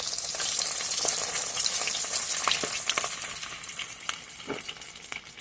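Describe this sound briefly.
Breadcrumb-coated chicken pieces frying in hot oil in a pan.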